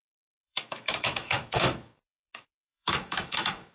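Typing on a computer keyboard: two quick runs of keystrokes, one about a second in and another starting near the end.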